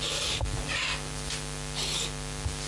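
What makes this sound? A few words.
hum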